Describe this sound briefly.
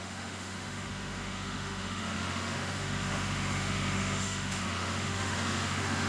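John Deere 5403 utility tractor's three-cylinder diesel engine running steadily at work as the loader pushes woody debris, its loudness dipping and swelling several times as the load changes.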